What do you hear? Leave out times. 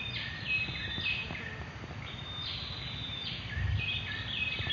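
Yellow-vented bulbul nestlings begging at the nest.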